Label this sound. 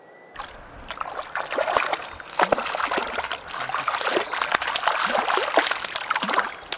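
fish splashing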